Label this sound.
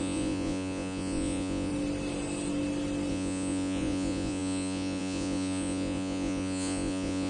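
hum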